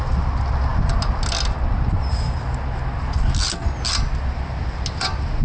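Wrench working the metal fuel fitting at the sediment bowl under a gas tank, unscrewing it: a few sharp, light metal clicks scattered through, over a steady low rumble.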